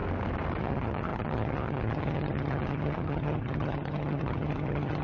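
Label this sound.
motorcycle engine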